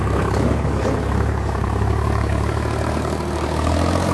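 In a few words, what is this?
tractor engine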